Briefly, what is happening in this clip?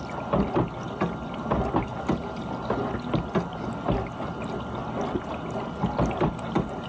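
GE dishwasher running its wash, the pump humming steadily with a thin steady whine while water from the spray arms splashes irregularly against the racks and dishes.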